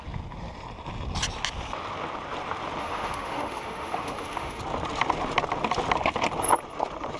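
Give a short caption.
Mountain bike riding over a rocky dirt trail: wind buffeting the action camera's microphone over the rolling crunch and rattle of the tyres on loose stones.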